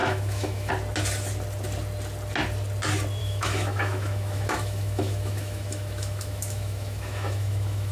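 Wooden spatula stirring diced bottle gourd in a nonstick pan, knocking and scraping against the pan a dozen or so times in the first half, then a lone knock near the end. Under it the pieces fry with a light sizzle, and a steady low hum runs throughout.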